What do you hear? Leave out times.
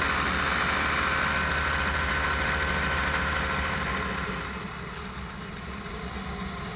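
Paramotor engine and propeller running steadily at flying power.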